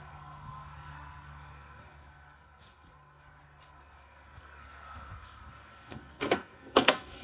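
Two sharp knocks about half a second apart from a wooden sliding interior door of a travel trailer being handled, followed by a softer thud, over a steady low hum.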